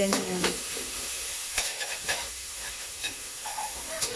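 Chopped onion, tomato and garlic sizzling in oil in a wok, with a steady hiss. A spatula stirs and scrapes the pan, making irregular sharp clinks against the metal.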